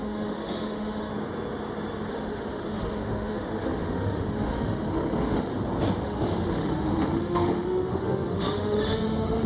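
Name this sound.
subway train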